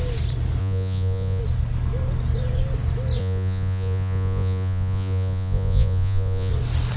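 Birds calling: a long run of low, short, arched calls repeating about once or twice a second, with scattered high chirps, over a low steady rumble.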